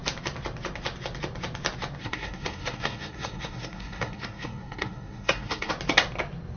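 A tarot deck shuffled by hand, the cards slapping together in a quick run of soft clicks. The clicks thin out about four and a half seconds in, with a few last clusters before they stop near the end.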